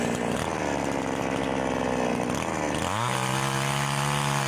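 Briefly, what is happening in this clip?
Two-stroke gasoline chainsaw cutting through a frozen half reindeer carcass. The engine is held at high revs under load and drops toward idle and back up several times between cuts.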